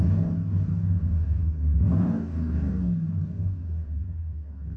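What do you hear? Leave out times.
A 2005 Dodge Ram 2500's 5.7-litre Hemi V8 idling steadily, heard from inside the cab.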